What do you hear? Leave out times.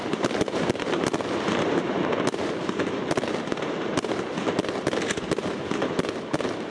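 Fireworks crackling: a dense, continuous stream of small sharp pops and crackles from glittering, twinkling effects, with an occasional louder report.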